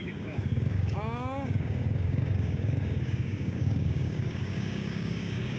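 Kawasaki Rouser's electric starter motor whirring without turning the engine over: the Bendix drive's spring has sunk, so the starter spins without engaging the flywheel. A brief rising tone, like a voice, comes about half a second in.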